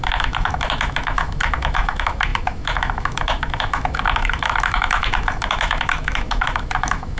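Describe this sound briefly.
Continuous typing on a YMDK Wings aluminium Arisu-layout custom mechanical keyboard with an integrated plate, lubed H1 linear switches (Krytox 205g0, Deskeys films) and GMK Umbra keycaps. It makes a dense stream of keystroke clacks.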